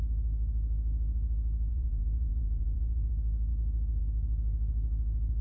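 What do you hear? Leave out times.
Tow truck's engine idling with a steady low rumble.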